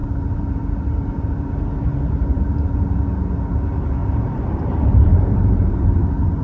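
Car driving through city streets: a steady low rumble of engine and road noise with a faint constant hum, swelling briefly about five seconds in.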